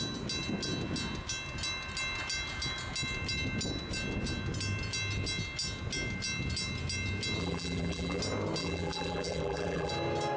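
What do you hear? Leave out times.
Mechanical railroad crossing bells ringing with fast, steady strokes at an active grade crossing.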